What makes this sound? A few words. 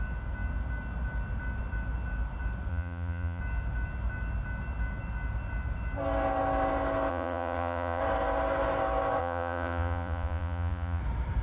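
train horn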